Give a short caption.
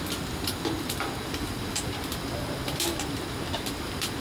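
Scattered light clicks and knocks at irregular intervals, a few with a short metallic ring, over a steady low rumble.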